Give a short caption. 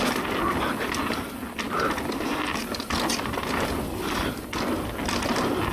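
Mountain bike rolling along a dirt trail: tyres running over the ground with a steady noise, and frequent knocks and rattles as the bike goes over bumps.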